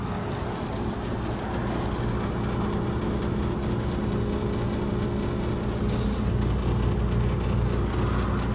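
Carrier central air-conditioner condenser running: a steady compressor hum over the even rush of the condenser fan.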